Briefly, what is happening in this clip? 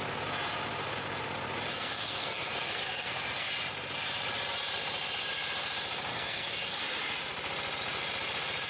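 Homemade engine-driven circular sawmill running steadily, its blade spinning free without cutting.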